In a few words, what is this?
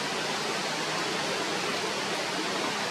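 background noise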